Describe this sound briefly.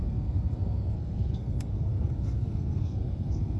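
Steady low rumble of engine and airflow noise inside the cabin of an Airbus A350-900 with Rolls-Royce Trent XWB engines, flying low on approach.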